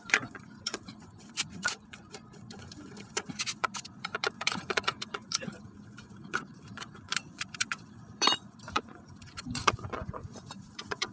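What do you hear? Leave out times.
Socket wrench working the bolts of a Honda Vario 125 scooter's CVT cover: irregular metallic clicks and clinks in short runs as the tool is fitted and turned on the bolts.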